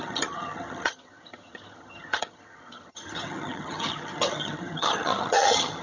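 A machete blade striking a husked coconut's hard shell: two sharp knocks, then a louder crack near the end as the shell splits into halves. Birds chirp in the background.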